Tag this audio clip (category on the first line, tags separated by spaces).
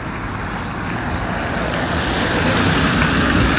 Sound effects > Vehicles
auto car city field-recording street traffic